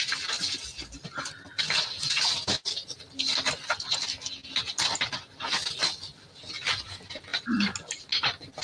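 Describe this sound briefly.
Sheets of paper rustling and being shuffled by hand in quick, irregular crinkles and slides, as someone searches through piles of papers.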